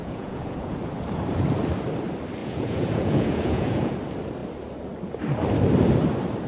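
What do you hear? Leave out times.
Ocean surf washing over rocks below a cliff.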